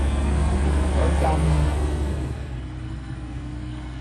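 Claas self-propelled forage harvester's engine running as it drives past, a deep steady hum. It gets quieter about two and a half seconds in as the machine moves away.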